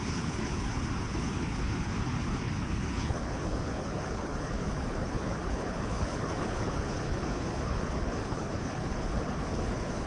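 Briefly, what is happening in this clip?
Wind buffeting the microphone over the steady wash of rough surf breaking on a stony beach.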